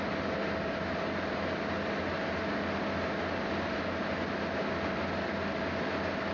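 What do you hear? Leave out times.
Sightseeing boat's engine running steadily underway: an even drone with a steady whine and a fast low throb.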